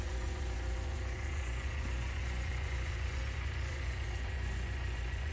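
Self-loading concrete mixer's diesel engine running steadily, heard from inside the operator's cab.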